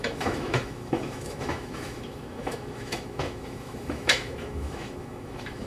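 Kitchen utensils and dishes clinking and knocking as they are handled: scattered light taps, with one sharper knock a little after four seconds in.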